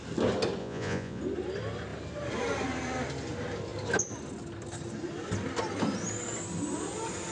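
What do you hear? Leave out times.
Electric reach truck manoeuvring: motor whine over a steady hum.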